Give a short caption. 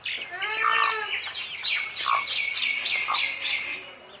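Chickens calling.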